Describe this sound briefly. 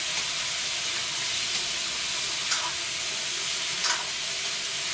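Diced potatoes sizzling as they fry in oil in a black kadhai, giving a steady hiss.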